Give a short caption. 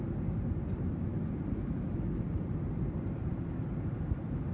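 Steady cabin noise of a jet airliner in flight: engine and airflow noise, heaviest in the low end.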